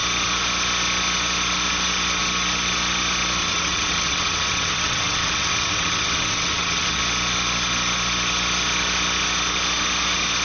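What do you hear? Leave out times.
A steady hum and hiss with several fixed tones, unchanging throughout. It is noise from the transfer, not from the scene.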